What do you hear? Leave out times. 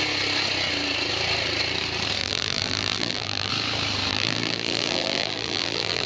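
441 BSA Metisse scrambler's single-cylinder four-stroke engine under hard riding, revving up and easing off with the throttle and gear changes, dipping briefly a couple of times.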